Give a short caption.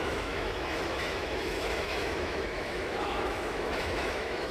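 Kawasaki R211T New York subway train running into a station along the platform, its wheels rumbling steadily on the rails with faint squeals.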